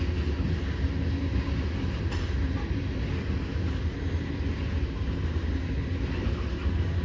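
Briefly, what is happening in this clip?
Coal hopper cars of a freight train rolling past: a steady, loud rumble and clatter of steel wheels on rail.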